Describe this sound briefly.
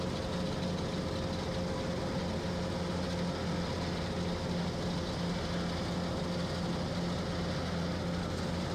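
Kubota rice combine harvester running under load while cutting, heard from the operator's seat. A loud, steady drone of the diesel engine and the cutting and threshing machinery.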